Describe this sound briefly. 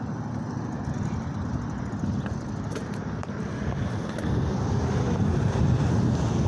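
Road traffic passing at an intersection.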